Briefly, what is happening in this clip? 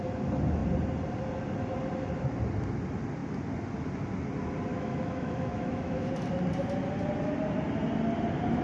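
Madrid Metro train running through a tunnel, heard from inside the passenger car: a steady rumble of wheels on rail with a faint motor whine.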